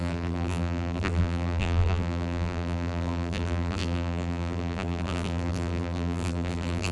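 A monkey peeling and eating small green fruits with its fingers: scattered small clicks and soft, wet chewing, over a steady low hum.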